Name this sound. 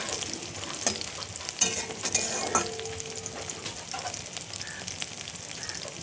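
frying food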